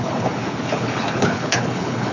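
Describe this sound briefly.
Wood-fired chicken rotisserie by a street: a steady sizzling, crackling hiss with traffic behind it, and scattered sharp metal clicks and clacks from tongs, scissors and spits as roast chickens are pulled and cut.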